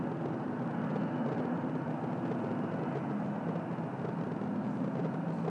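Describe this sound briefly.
Steady, unbroken rumble of rocket engines at liftoff from a film of rocket launches, played through loudspeakers and picked up by a phone.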